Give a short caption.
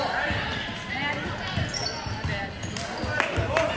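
Basketball bouncing on a hardwood gym floor, sharp repeated knocks, with players and spectators talking and calling out around it.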